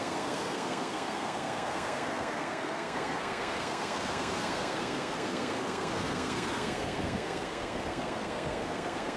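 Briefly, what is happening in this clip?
Sea surf washing up a sandy beach: a continuous rush that swells louder with each incoming wave.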